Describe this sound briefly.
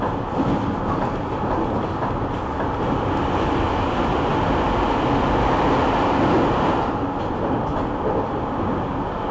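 Running noise inside a JR East E501 series motor car (MoHa E500) with its original Siemens VVVF inverter: steady traction-motor whine over wheel-on-rail rumble at speed.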